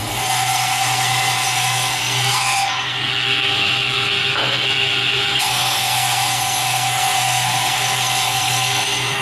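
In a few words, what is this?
woodworking machine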